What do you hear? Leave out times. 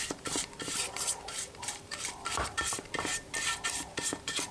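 A paintbrush working white foam over a sandwich-toaster plate in a plastic tub: quick rubbing and dabbing strokes, with knocks of the brush and metal plate against the tub.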